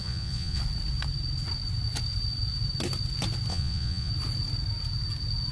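A wooden stick jabbed down through plastic mulch film to punch planting holes, giving a few sharp clicks and pops. The loudest comes about halfway through. A steady high tone and a low rumble run underneath.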